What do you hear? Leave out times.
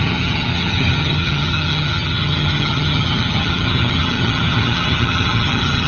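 Kubota tractor's diesel engine running steadily under load while it tills a flooded, muddy field, growing gradually louder as it comes closer.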